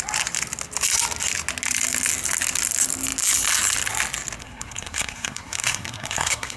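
Plastic wrapper of a Be-Fit cereal bar crinkling and crackling as it is torn open by hand, busiest in the first half.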